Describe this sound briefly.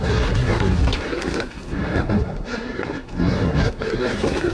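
A hiker's footsteps on a dirt and rock trail with rustling and handling noise, in uneven bursts with irregular thumps and low rumbles.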